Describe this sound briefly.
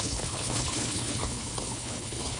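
Picanha steaks sizzling on a grill grate over an almond-wood fire: a steady hiss with scattered sharp pops and crackles.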